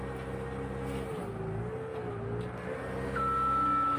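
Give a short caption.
Diesel engine of a Caterpillar skid-steer loader running, its revs dipping and rising.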